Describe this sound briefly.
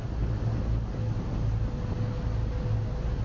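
Tourist riverboat's engine running with a steady low rumble, mixed with the rush of water and wind noise on the microphone.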